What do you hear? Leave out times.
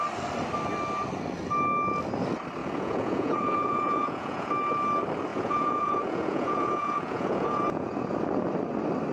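Aircraft tow tractor's engine running.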